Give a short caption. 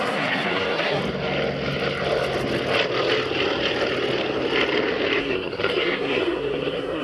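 Boeing B-17 Flying Fortress flying past low, its four Wright R-1820 Cyclone radial engines and propellers droning steadily.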